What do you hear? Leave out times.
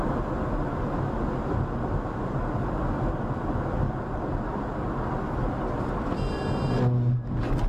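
Car driving at highway speed, heard from inside: a steady rush of tyre, wind and engine noise.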